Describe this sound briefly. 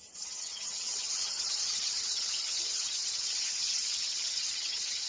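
Masala-coated whole fish frying in hot oil in a shallow nonstick pan.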